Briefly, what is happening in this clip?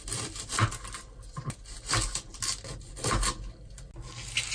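Tikka masala sauce sizzling in a non-stick frying pan as it is stirred with a wooden spoon.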